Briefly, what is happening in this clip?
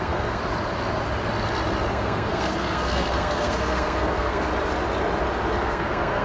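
Norfolk Southern diesel road-switcher locomotive running as it moves slowly through the yard on switching duty, its engine a steady low hum over a constant rumble.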